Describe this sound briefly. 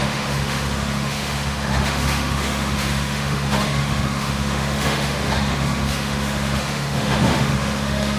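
An engine running steadily, a low even drone.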